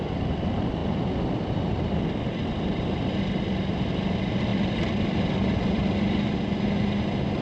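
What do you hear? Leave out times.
KTM 1290 Super Adventure's V-twin engine running while riding on a gravel road, mixed with wind rush and tyre-on-gravel noise.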